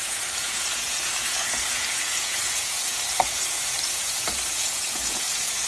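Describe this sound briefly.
Pangas fish steaks shallow-frying in oil in a pan.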